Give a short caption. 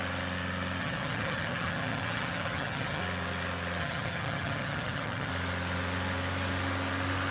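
Diesel tractor engine running steadily under heavy load, pulling a disc harrow through the soil while its exhaust pours black smoke; the hum holds an even pitch throughout.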